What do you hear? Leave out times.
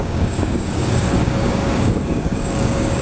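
Airbus A330 jet airliner whining steadily over a low rumble as it is pushed back from the gate.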